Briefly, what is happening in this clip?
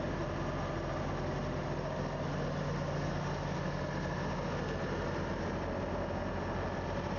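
1979 Bantam 366C excavator's diesel engine idling steadily.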